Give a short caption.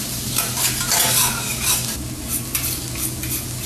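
Abalone sizzling and frying on a hot steel teppanyaki griddle.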